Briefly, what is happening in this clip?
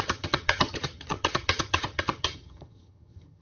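A tarot deck shuffled by hand.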